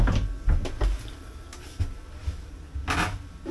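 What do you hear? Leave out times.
Interior doors on a yacht being handled.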